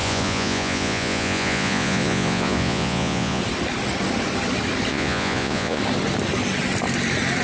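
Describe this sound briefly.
Oxelo MF500 inline skate wheels rolling over concrete sidewalk paving, a continuous steady rumble.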